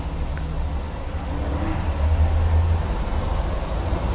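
A steady low rumble, with a sharp click right at the start and a fainter tick about half a second in.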